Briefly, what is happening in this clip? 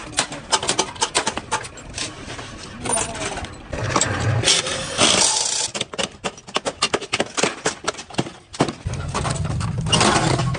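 Metal clinking, clicking and knocking of hand tools and scrap parts as discarded electric scooters are taken apart, with many quick clicks in fast runs.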